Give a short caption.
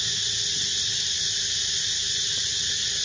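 A steady, high-pitched insect chorus: a continuous shrill drone that holds at an even level.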